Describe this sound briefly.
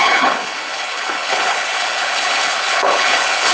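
Chicken and vegetables sizzling steadily in a deep frying pan while being stirred with a wooden spoon.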